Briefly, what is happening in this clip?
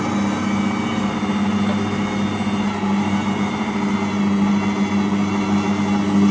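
Ankarsrum 6230 stand mixer running steadily while kneading a heavy bread dough, a continuous motor hum that shifts slightly in pitch a couple of times as the load changes.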